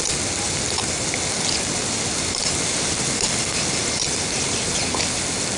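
A metal spoon clinking and tapping against a glass bowl as sliced beef is mixed with its marinade: faint, irregular ticks, several seconds apart at times, over a low hiss.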